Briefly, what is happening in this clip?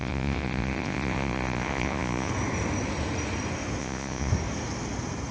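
Tram running slowly away over curved track, its running noise gradually fading.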